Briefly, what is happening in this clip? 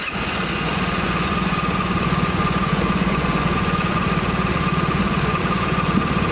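Suzuki Burgman scooter engine started on its electric starter.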